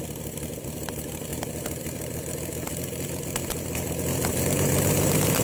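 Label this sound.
motorcycle engine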